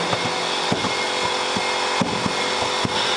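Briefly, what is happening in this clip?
Homemade pulse jet engine test rig running with its air supply.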